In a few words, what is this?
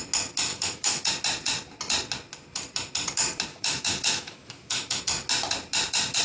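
spoon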